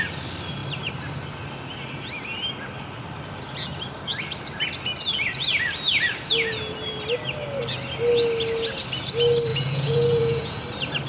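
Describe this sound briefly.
Wild songbirds singing outdoors: repeated quick clusters of high, rapid chirps and trills.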